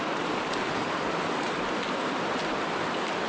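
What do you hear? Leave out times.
The Virgin River rushing steadily through the Narrows' slot canyon, a continuous even roar of flowing water, with a few faint clicks.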